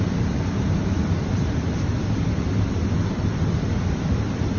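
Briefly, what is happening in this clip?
Steady low rumbling background noise of a factory workshop, even in level throughout.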